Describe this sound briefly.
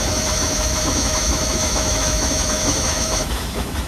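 Nilgiri Mountain Railway steam train running along the track.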